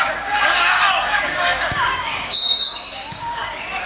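Several voices of players and spectators shouting and calling out across a soccer pitch during play, with a single thud of the ball being kicked about two seconds in.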